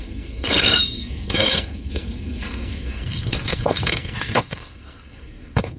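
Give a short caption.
A knife cutting through crispy-skinned pork belly on a plastic cutting board: several separate crunching strokes.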